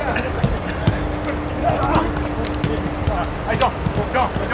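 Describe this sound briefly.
Footballs being struck in quick one-touch passes on grass, a string of short sharp thuds, with players shouting and calling out in between.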